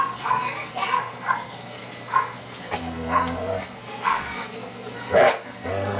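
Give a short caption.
Five-week-old Siberian husky puppies yipping and whining in short high cries, some rising in pitch.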